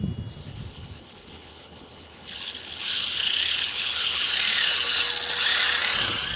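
Electric motor and gear drivetrain of a 1/24-scale Losi Micro Trail Trekker RC crawler truck whining as it crawls past, its tyres grinding and rasping over dirt and gravel. A few low thumps come right at the start.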